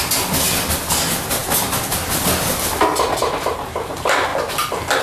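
A rapid, irregular clatter of small hard knocks and taps.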